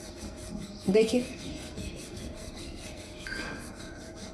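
Wooden rolling pin rolling out vegetable paratha dough on a marble rolling board: a dry, rasping rub repeated in quick, even back-and-forth strokes.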